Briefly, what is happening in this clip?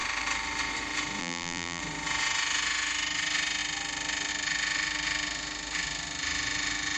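OTIS drum-type kitchen lift winding machine running as its drum turns and winds in the steel wire rope: a steady motor hum, with a higher rushing noise that swells and fades several times.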